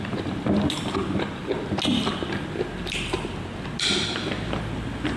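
A man chewing a mouthful of lechon and rice with wet smacking, broken by a few sharper clicks and crackles, the loudest about four seconds in.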